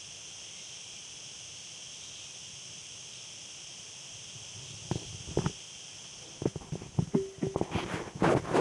Field Recording in Denia. Crickets and windy day
Sound hunter from Valencia, Spain
nature, summer, pines, field-recording, crickets, ambient, birds, chicharras, fire-crackers